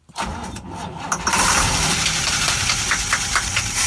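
1965 Clark Cortez motorhome engine cranking on its starter, beginning just after the start and going on for several seconds, with irregular knocks, without settling into an idle. It is a cold start with the choke not pulled, which the owners later see as why it would not start on its own.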